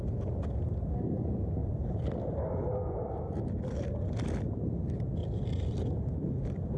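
Distant New Year's Eve firecrackers and fireworks going off on every side: a continuous low rumble with scattered sharp pops.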